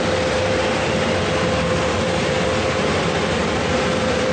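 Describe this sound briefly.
Car wash tunnel machinery running with a steady loud whooshing noise and a hum, heard at the tunnel entrance.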